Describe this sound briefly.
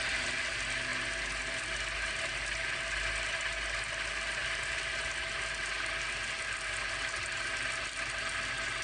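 Homemade disc-type brushless motor on an ESC, running steadily and driving a small water pump through a toothed timing belt. A steady whine of several tones sits over the hiss and splash of the pumped water jet.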